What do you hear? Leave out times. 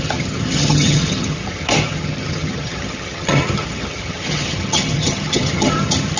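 Wooden pestle pounding whole spices (peppercorns, garlic, cardamom) in a wooden mortar.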